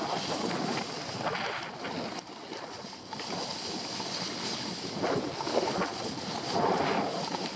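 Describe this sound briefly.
Skis sliding and scraping over packed snow on a downhill run, with wind rushing over the microphone.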